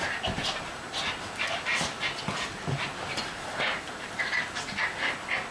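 Two Schipperke dogs play-wrestling, one poking into a felt pet cave where the other is: a quick, irregular run of short dog noises, several a second.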